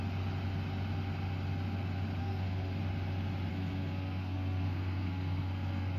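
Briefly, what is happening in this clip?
JCB 210 tracked excavator's diesel engine running steadily with a constant deep hum while the machine lowers itself back level on its tracks.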